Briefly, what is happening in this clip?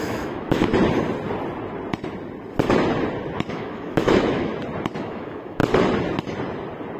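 A 30 mm 25-shot fireworks cake (Setti Fireworks Big Five) firing shot after shot.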